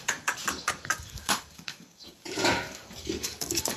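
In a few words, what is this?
hooves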